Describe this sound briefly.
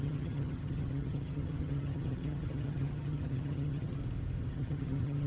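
Race car engines running at low, steady revs in a deep, even rumble.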